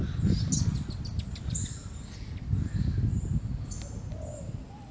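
Birds chirping and whistling in short high calls over a fluctuating low rumble of outdoor background noise.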